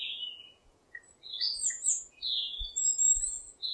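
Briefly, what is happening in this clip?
Songbirds chirping and trilling in bursts with short quiet gaps, over a faint steady background hum.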